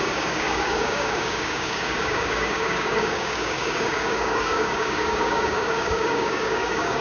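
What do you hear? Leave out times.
Hot-air round brush running steadily: a constant rush of blown air with a faint motor whine, as it is drawn through wet hair.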